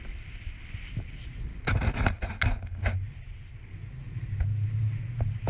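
Wind buffeting an action camera's microphone as a snowboard runs through powder snow, a steady low rumble. A cluster of sharp crackles comes about one and a half seconds in, and a few more near the end.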